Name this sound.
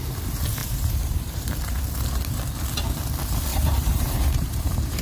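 grill sizzle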